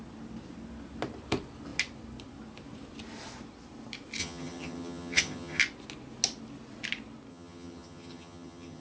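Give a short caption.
Plastic building bricks clicking and snapping together as pieces of a small toy helicopter are pressed on and handled: sharp, short clicks at irregular intervals over a faint steady low hum.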